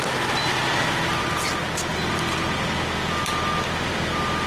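A truck's backup alarm beeping, about one short beep a second, starting about a second in, over the steady low running of an idling semi-truck diesel engine.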